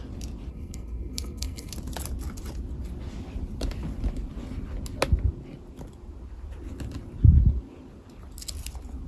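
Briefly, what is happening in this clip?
Crinkling and rustling of a shiny gold ribbon as it is wrapped around thin wooden sticks, with scattered light clicks and taps.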